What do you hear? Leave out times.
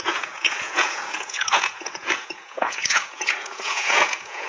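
Mouth crunching and chewing big bites of shaved ice coated in matcha powder: a fast, irregular run of crisp crunches.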